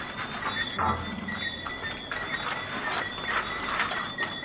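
Steady high-pitched calls of night insects, two constant tones, with a sharp knock about a second in and a few faint clicks.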